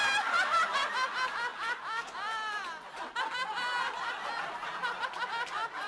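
A woman laughing loudly and without a break, in high peals that rise and fall. It is the deliberate, open laughter of laughter yoga.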